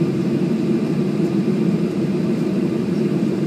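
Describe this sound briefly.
Boeing 737's jet engines at low taxi power heard from inside the cabin: a steady hum with faint steady whine tones, not rising toward takeoff thrust.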